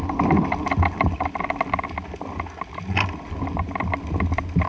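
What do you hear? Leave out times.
Muffled underwater noise recorded in a camera housing on a speargun: a low rumble of moving water with many short knocks and clicks from the gun and gear being handled.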